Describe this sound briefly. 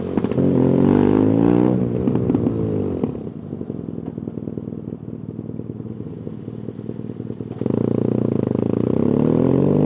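BMW R nineT Urban GS's air/oil-cooled 1170 cc boxer twin, on its stock exhaust, accelerating through the gears: the pitch climbs and drops back at each upshift, several times in a row.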